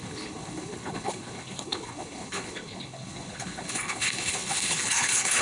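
Birds and chickens calling faintly in the background. Near the end come two sharp knocks, about half a second apart.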